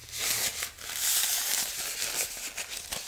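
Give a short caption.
A plastic Taco Bell hot sauce packet being crinkled and torn open by hand.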